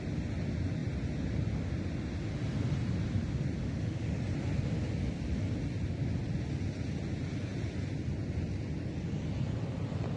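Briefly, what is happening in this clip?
Heavy surf breaking and churning against a rocky shore: a continuous low rumble of waves that swells and eases, with wind buffeting the microphone.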